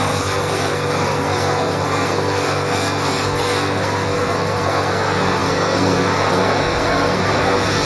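Stihl pressure washer running steadily: a constant motor-and-pump drone with a steady hiss of spraying water.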